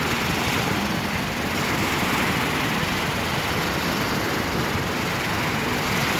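Personal watercraft (jet ski) engine running steadily, heard as a continuous low rumble.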